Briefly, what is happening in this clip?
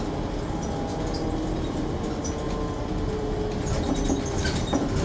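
Interior rumble of a moving city transit vehicle, steady and loud.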